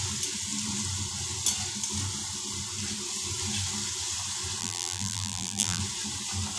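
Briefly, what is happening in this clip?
Melon-seed, poppy-seed and ginger paste sizzling steadily in hot oil in a kadai while a spatula stirs and scrapes it, with scattered sharp clicks of the spatula against the pan. The paste is being fried until its raw smell is gone.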